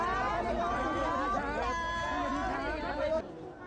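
A group of people chattering, several voices overlapping at once, cutting off suddenly near the end.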